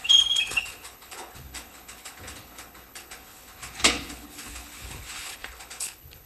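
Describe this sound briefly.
Kitchen work sounds: dishes, pots and utensils clinking and knocking at irregular intervals, with scattered handling noises between them.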